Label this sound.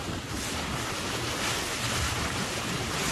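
wind and waves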